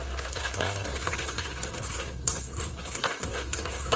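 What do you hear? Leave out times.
Wire whisk beating fast against a stainless steel bowl, a steady rapid metallic clatter, as hot milk is poured in a thin stream into egg yolks, sugar and cornstarch: tempering the yolks for pastry cream.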